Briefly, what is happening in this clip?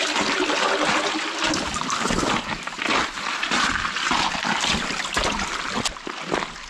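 A shallow creek trickling over rocks, with footsteps crunching on gravel and brush rustling against the walker, heard as many short irregular crunches over the steady water sound.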